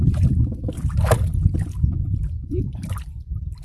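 Water sloshing and dripping around a wooden dugout canoe, with a few small sharp ticks and splashes, over a steady low rumble.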